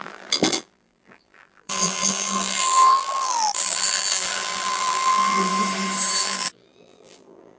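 A few short knocks, then an electric power tool running with a steady whine and a hiss for about five seconds. Partway through its pitch drops, the sound breaks off abruptly and starts again, then it stops suddenly.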